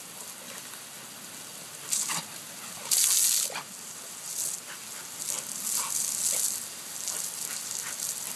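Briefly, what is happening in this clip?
Garden hose spraying a steady hissing jet of water while a dog lunges and snaps at the stream.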